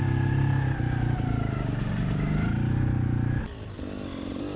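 KTM 300 EXC two-stroke enduro engine running under load as the bike weaves through a slalom, its pitch rising and falling with the throttle. About three and a half seconds in, the sound drops suddenly and turns into shorter revs that rise in pitch.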